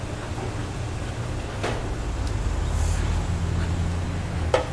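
A low steady rumble that swells for a couple of seconds in the middle, with a few short faint clicks as the loosened oil cooler housing bolt is spun out by hand.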